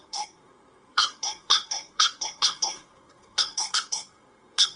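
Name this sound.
squeaky toy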